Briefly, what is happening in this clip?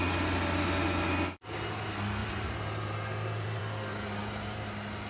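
Kubota Harvest King DC-68G combine harvester's 68 hp diesel engine running under load as the machine travels.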